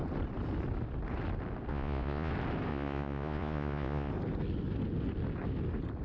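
Loud wind buffeting the microphone: a steady, heavy rumble with no clear tones.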